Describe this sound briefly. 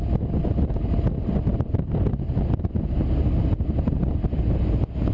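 Kawasaki Vulcan 1700 Voyager's V-twin engine running steadily at cruising speed on the road, with a steady low drone and a faint whine above it.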